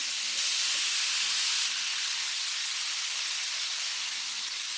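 Sliced raw potatoes frying in melted butter on a hot electric griddle plate, a steady, loud sizzle.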